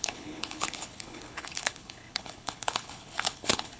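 Reflectix foil-faced bubble insulation and metallic foil tape crinkling under the fingers as the tape is folded over the edge, in quiet, irregular small crackles.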